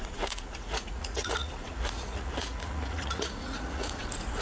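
Metal spoon clinking and scraping against a glass mug of dry mixed seeds, giving a series of sharp clicks at irregular intervals as it scoops.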